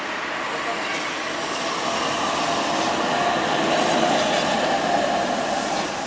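SSB GT4 articulated tram passing on its track: a steady rumble of wheels on rail that swells as it goes by about three and a half seconds in and eases off near the end.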